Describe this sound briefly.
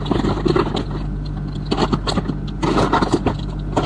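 Cardboard box and plastic packaging being handled and opened by hand: irregular scrapes, rustles and small clicks, over a steady low hum.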